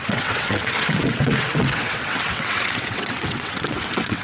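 Fishing net being hauled aboard a wooden boat with fish on deck. Irregular knocks and thumps on the deck sound over a steady, rain-like patter of dripping water.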